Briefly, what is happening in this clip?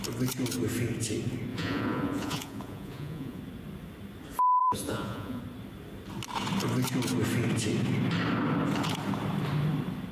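Low voices talking.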